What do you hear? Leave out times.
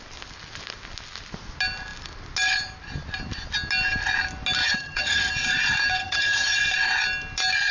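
A thick wagyu steak sizzling on a hot iron griddle over a campfire.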